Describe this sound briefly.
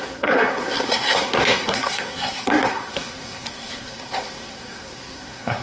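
Handling sounds of sunglasses and small hard cases.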